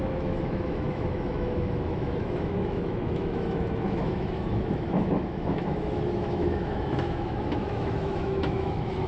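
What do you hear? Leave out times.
Electric commuter train running, heard from inside the passenger car: a steady rumble of wheels on rail with the motor whine gliding slowly down in pitch.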